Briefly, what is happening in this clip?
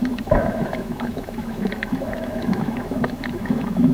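Muffled underwater sound as heard by a submerged camera: a low, steady rumble of moving water with scattered small clicks and knocks.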